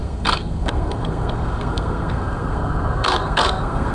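Nikon D800 DSLR shutter clicking: one sharp click about half a second in and two more in quick succession near the end, with faint ticks between them, over a steady low background rumble.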